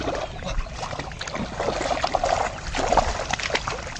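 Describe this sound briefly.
Splashing and sloshing in shallow floodwater as an arrow-struck fish thrashes at the surface and a man wades through the paddy.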